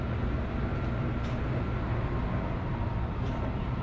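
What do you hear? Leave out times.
Keihan 8000 series electric train running at speed, heard from inside the car: a steady rumble of wheels on rail with a faint steady whine and a few light clicks.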